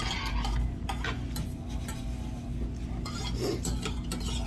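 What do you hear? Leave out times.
Metal spoon scraping and clinking in a stainless steel bowl while eating, in scattered short clicks and scrapes, over a faint steady hum.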